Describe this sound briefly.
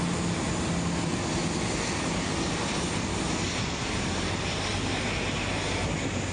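Steady loud machinery noise of a Boeing 777-300ER being towed by a towbar tractor, with a few engine hums coming and going.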